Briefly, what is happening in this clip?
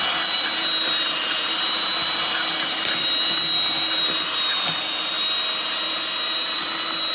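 Electric hand mixer running steadily with a constant high whine, its beaters whisking eggs into creamed butter and sugar.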